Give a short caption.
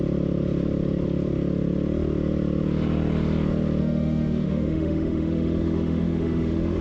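Enduro motorcycle engine running under way on a dirt track, its pitch rising and falling as the throttle opens and closes.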